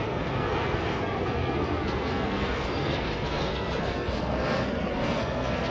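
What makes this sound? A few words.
engine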